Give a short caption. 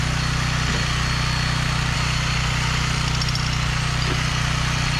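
Bosch GSH 16 corded electric breaker hammer hammering continuously into a concrete curb. The tone of the hammering shifts a few times as the bit works the concrete.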